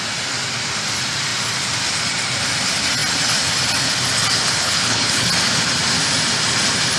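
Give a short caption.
Long freight train of open and covered goods wagons rolling past close by.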